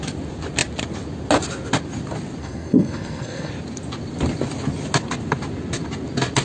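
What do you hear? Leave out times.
Scattered clicks and knocks of hands and a screwdriver handling a plastic laptop bottom case during disassembly.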